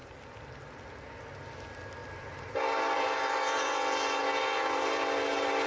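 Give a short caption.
Norfolk Southern diesel freight locomotives approaching, their low rumble growing steadily louder.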